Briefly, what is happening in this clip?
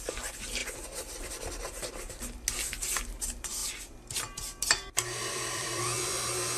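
KitchenAid Classic Plus tilt-head stand mixer running with its flat beater through cookie dough.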